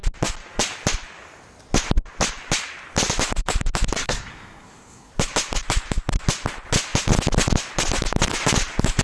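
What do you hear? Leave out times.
Machine-gun belt firecrackers going off: a rapid, uneven string of sharp bangs.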